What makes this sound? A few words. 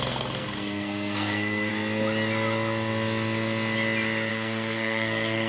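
fire pump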